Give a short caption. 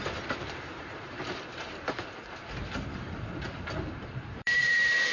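Two-foot-gauge Bagnall-built steam locomotive working. First it runs with a thin high squeal from the wheels, fading away.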